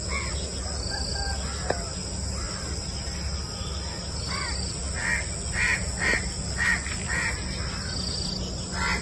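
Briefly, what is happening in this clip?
Rural dawn ambience: a steady high trill of insects.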